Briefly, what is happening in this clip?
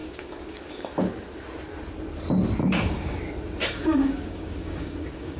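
A quiet room broken by a few short, soft clicks and knocks.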